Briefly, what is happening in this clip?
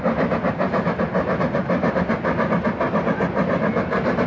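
Steam tank locomotive working hard up a 1 in 13 gradient, its exhaust beating rapidly and evenly.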